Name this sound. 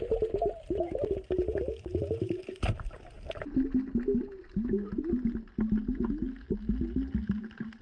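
bubbles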